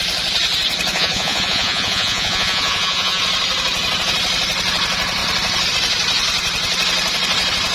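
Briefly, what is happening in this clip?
Homemade circular sawmill running, its large blade ripping lengthwise through an old mahogany log with a steady drone and a hiss of cutting.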